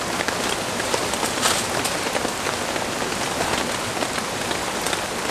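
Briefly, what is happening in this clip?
Steady light rain falling on the fabric of an 800°C Pelta Shelter L tent, with many small drop ticks over a steady rush that includes a flowing mountain stream.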